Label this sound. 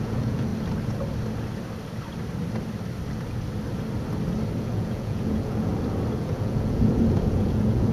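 thunder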